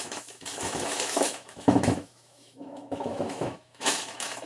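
Clear plastic bag crinkling and rustling in irregular bursts as it is pulled off a network switch, with one sharper bump about two seconds in.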